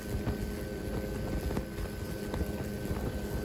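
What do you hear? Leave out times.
Loud, steady engine drone and rushing wind heard from aboard an aircraft flying over the eruption.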